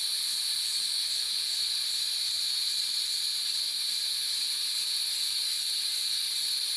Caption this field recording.
Cicada sounds, Bird sounds, For woods, traffic sound, Zoom H2n MS+XY